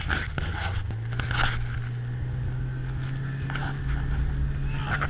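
Sled runners scraping and rattling over packed snow, with frequent knocks as the sleds jolt over bumps. A steady low hum joins in about a second in.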